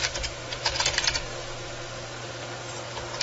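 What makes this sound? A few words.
keyboard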